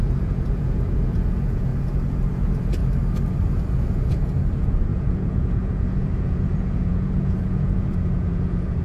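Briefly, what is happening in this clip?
Road vehicle's engine and tyre rumble while driving.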